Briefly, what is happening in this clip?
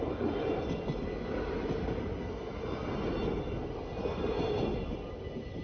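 A Stadler GTW diesel multiple unit passes over the level crossing.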